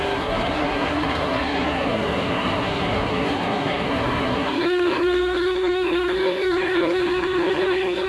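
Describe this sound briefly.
Drag boat's engine heard on board, running loud and steady at speed.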